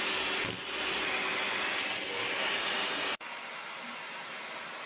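Vacuum cleaner running with a loud, even hiss and a single knock just before half a second in. It stops abruptly about three seconds in, leaving a quieter steady hiss.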